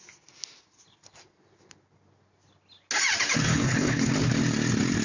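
Suzuki Bandit 1200's inline-four engine, breathing through a Delkevic stubby end can with an added back-pressure plate, starting after a few faint clicks a little over two and a half seconds in. It catches at once and settles into a loud, steady idle.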